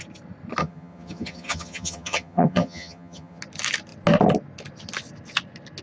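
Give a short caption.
Trading cards being handled at a table: scattered light clicks, taps and rustles as cards are flipped and set down.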